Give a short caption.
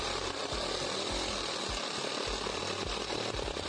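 Parkside PSSAP 20-Li B2 cordless reciprocating saw cutting through a thick wooden plank, running steadily under load.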